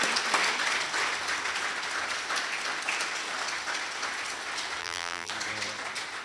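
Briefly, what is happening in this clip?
Congregation applauding a baptism by immersion.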